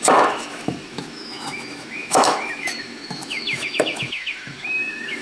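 A chef's knife chopping through kabocha squash rind onto a cutting board: two sharp chops about two seconds apart, with lighter knocks of the blade in between.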